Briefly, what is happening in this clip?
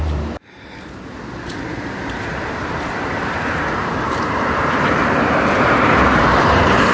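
Road traffic on a two-lane road.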